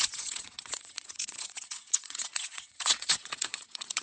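Foil booster pack crinkling as it is handled and torn open: a run of irregular crackles, with louder bursts about three seconds in.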